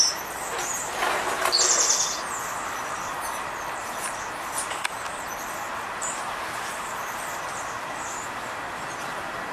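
Small songbirds feeding on the ground: a few short, high chirps near the start and a brief rapid trill about two seconds in, with wing flutters, over a steady background hiss.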